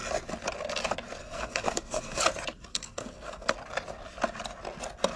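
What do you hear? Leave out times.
Cardboard packaging being handled: a black cardboard insert rubbing and scraping against the sides of its box as it is pushed back in, with irregular scuffs and light taps.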